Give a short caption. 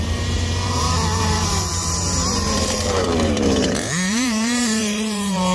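Small two-stroke petrol engines of 1/5-scale RC cars, a teal buggy and a desert truck, running and revving with a buzzing, chainsaw-like note.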